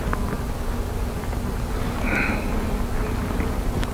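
Honeybees buzzing around an open hive frame, a steady hum over a low rumble.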